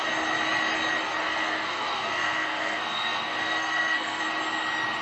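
Magnetic drill's electric motor running steadily as it bores a hole through a steel table top, with a steady whine over the motor noise.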